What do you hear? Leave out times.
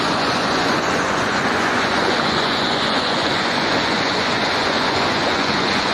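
A small waterfall rushing over rocks, a steady loud noise.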